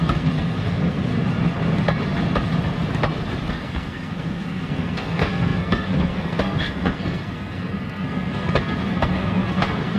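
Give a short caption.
Steam train passing at speed.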